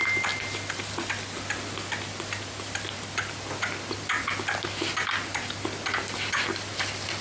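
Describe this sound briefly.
Two-month-old maned wolf cub suckling from a feeding bottle's teat: irregular sucking and smacking clicks.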